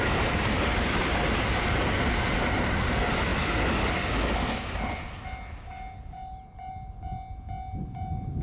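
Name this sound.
level crossing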